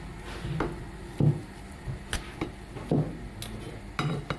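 A spatula knocks and scrapes against a mixing bowl while mashed potato, flour and cheese are stirred together: a string of irregular dull knocks.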